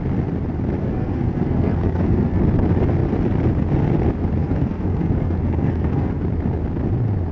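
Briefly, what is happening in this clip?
Motorcycle engine running with wind and road noise at a steady speed.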